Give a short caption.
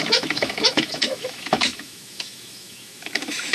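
Irregular clicks, taps and small rattles from a wind-up acoustic gramophone being handled between 78 rpm records, with the reproducer lifted off the spinning disc.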